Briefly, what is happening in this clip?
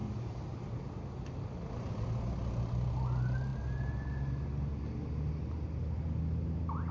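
Heavy truck engines running as a convoy of trucks moves off.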